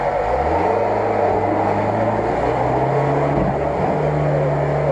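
UAZ-469 off-roader's engine pulling through deep mud ruts. The revs rise during the first second and then hold steady, dip briefly about midway, and then pick up again at a steady pitch.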